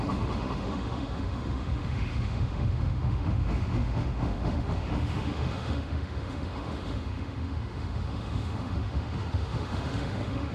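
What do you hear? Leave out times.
Intermodal freight train rolling past close by: a steady heavy rumble with steel wheels clacking over the rail joints.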